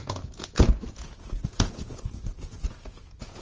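A cardboard box being opened by hand: flaps and plastic packing rustling, crinkling and tearing, with a sharp thump just under a second in and another near two seconds.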